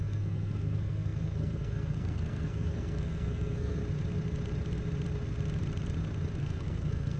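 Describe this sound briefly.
Robin DR221 light aircraft's piston engine and propeller running steadily at low taxi power, heard from inside the cockpit. The low engine note shifts slightly a couple of times as the power changes.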